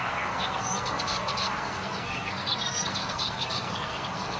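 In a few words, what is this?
birds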